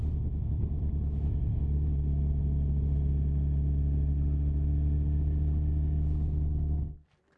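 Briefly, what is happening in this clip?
Yamaha FJR1300's inline-four engine running at a steady cruise, heard from the rider's seat.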